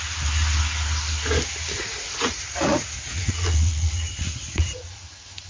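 Pieces of meat frying in a skillet over an open wood fire, a faint steady sizzle under a low rumble, with a few brief louder sounds about one and a half and two and a half seconds in and a sharp click near the end.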